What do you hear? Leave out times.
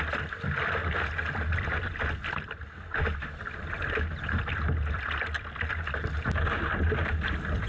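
Water slapping and splashing against a Laser dinghy's hull in choppy water, with many irregular sharp slaps, over a heavy wind rumble on the deck-mounted camera's microphone.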